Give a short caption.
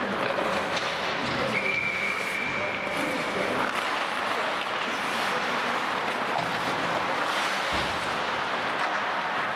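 Ice hockey rink sounds: skates scraping on the ice, sharp clacks of sticks and puck, and players' voices calling out.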